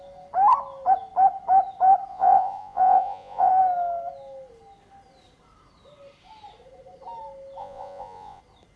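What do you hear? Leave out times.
Zebra dove (perkutut) singing.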